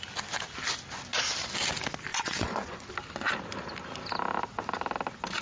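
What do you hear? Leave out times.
Scattered clicks and scrapes of hands and a small knife working on a freshly caught catfish over dry leaf litter.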